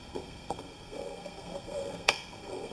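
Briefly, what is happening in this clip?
A metal spoon stirring coffee grounds into hot panela water in an aluminium olleta.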